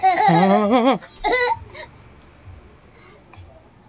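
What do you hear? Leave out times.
A toddler laughing in several loud, wavering bursts with a short falling squeal among them.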